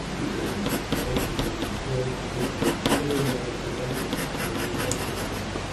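Graphite pencil scratching across hot-press watercolour paper in quick, short, faint flicking strokes, drawing blades of grass.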